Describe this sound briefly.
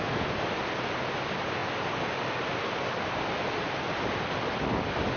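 Steady rush of water and wind heard from aboard a moving boat, an even hiss without any distinct engine tone.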